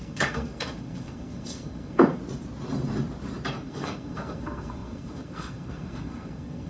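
Scattered knocks, clicks and rubbing from wooden parts being handled and fitted together during assembly, with one sharper knock about two seconds in.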